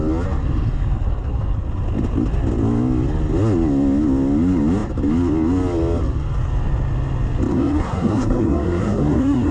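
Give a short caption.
Dirt bike engine revving hard as it is ridden round a motocross track, its pitch rising and falling over and over as the throttle is opened and closed, heard from an onboard camera on the bike.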